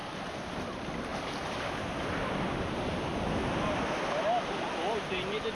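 Sea waves breaking and rushing in a steady roar of surf, swelling louder about three to four seconds in.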